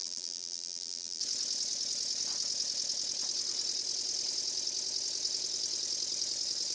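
Blackgates twin oscillating-cylinder model steam engine running on compressed air, its rear engine dragging the coupled front engine. It runs fast and steadily, with rapid even exhaust beats over a continuous hiss of escaping air.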